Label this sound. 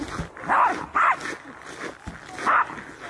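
dog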